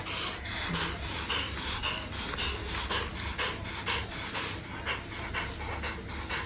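Maine Coon cat making quick, faint, breathy huffs through its open mouth, about three a second.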